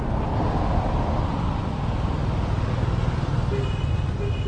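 Steady low rumble of road traffic from passing motor scooters and a car. A brief high, steady tone comes in near the end.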